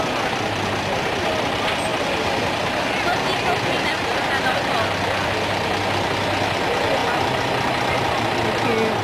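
Diesel engine of a large crane truck running at low speed as it rolls slowly past, with a steady low hum, amid crowd chatter.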